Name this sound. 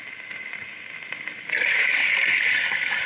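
pouring rice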